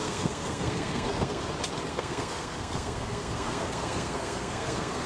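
Steady wind and road noise from a car driving at speed, air rushing over the microphone at the side window, with a brief click about one and a half seconds in.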